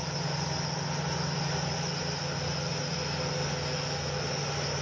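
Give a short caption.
Palesse GS12 combine harvesters running while harvesting.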